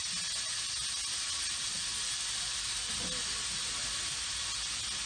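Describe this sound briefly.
Steam locomotive hissing steadily at the coupling end, easing off slightly over time.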